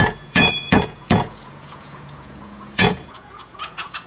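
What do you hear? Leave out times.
A cleaver whacked down on garlic cloves on a thick wooden chopping block.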